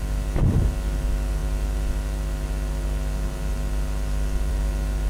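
Steady electrical mains hum in the recording, a low buzz with evenly spaced overtones, typical of a ground loop in the microphone or recording chain. A brief short noise comes a little under half a second in.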